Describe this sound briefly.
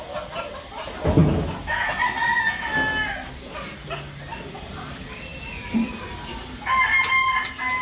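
Roosters crowing repeatedly, about six crows spread over the span.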